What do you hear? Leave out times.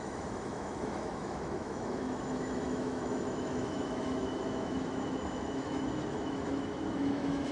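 Electric multiple-unit passenger trains running at low speed through the station.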